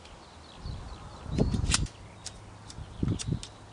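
Sectional metal whip-antenna rods clicking and tapping as they are handled and fitted together, a scatter of short sharp clicks, with two brief low rumbles.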